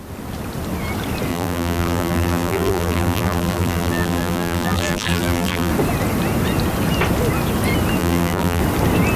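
Outdoor water ambience fading in over the first second or two: a steady wash of water, with scattered short bird calls and a few sharp clicks.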